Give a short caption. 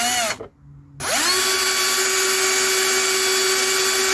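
Electric drill with a multi-step drill bit cutting a vent hole through the plastic wall of a waste-water tank. Two short bursts.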